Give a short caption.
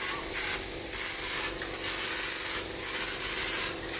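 Compressed-air hopper spray gun spraying textured paint onto a speaker cabinet: air hissing in repeated short spurts as the trigger is pulled and released, over a steady low hum.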